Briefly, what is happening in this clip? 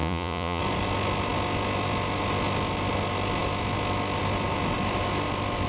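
Motorcycle engine running steadily at a constant cruising speed, with wind and road noise.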